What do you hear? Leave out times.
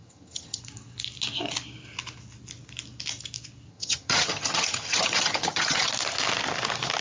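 Wrapping paper crinkling and rustling as a present is wrapped by hand.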